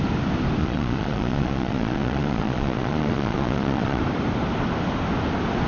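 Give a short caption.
Ocean surf breaking and washing up a sandy beach, with wind noise on the microphone.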